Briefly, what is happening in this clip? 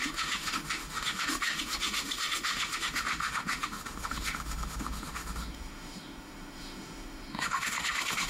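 Wooden stylus scratching the black coating off a scratch-art card in quick back-and-forth strokes.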